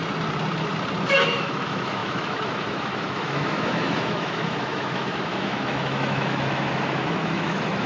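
Fire engine's diesel engine running with a steady low hum as the pumper rolls slowly past. About one and a half seconds in, a brief loud blast stands out over the engine.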